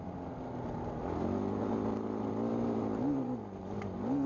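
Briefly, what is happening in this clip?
Honda CRF450X's single-cylinder four-stroke engine running under load on a dirt climb.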